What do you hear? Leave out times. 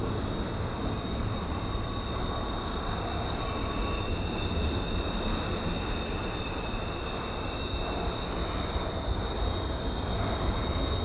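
Double-stack intermodal container cars of a freight train rolling past with a steady rumble of wheels on rail.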